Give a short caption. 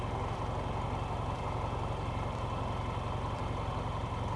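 A motor running steadily.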